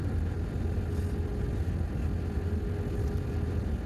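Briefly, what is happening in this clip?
Steady rumble of a jet airliner's cabin in flight: turbofan engine and airflow noise heard from a window seat over the wing, with a faint steady hum above the rumble.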